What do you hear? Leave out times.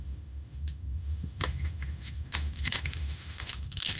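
A few light clicks of handling a metal Funko Soda can.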